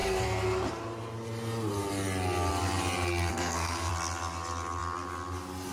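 Sport motorcycle engines running hard on a race-track straight. The loudest point comes just after the start, with the engine note falling as a bike goes by; after that the note drops in steps and fades.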